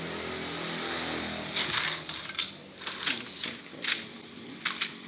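Thin dry bamboo strips clattering and clacking against each other and the tiled floor as they are picked up and handled, a string of sharp clicks from a couple of seconds in. Before that, a steady engine hum that slides down in pitch, like a motor vehicle passing.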